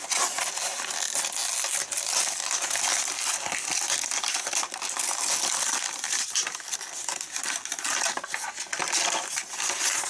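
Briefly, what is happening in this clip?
A toy blister pack being opened by hand: the cardboard backing card is peeled and torn away from the clear plastic blister. It makes a continuous run of crinkling, crackling and small cracks.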